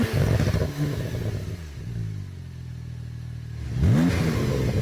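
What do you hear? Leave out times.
Twin-turbo flat-six of a Techart GT Street R (Porsche 911 Turbo-based) being free-revved while standing, in a quick series of short throttle blips that rise sharply and fall back, with pops and crackles from the exhaust as the revs drop.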